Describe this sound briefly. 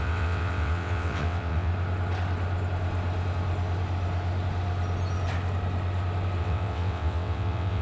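New Holland TB120 tractor's diesel engine running steadily as it pulls a New Holland 1036 bale wagon picking up small square bales.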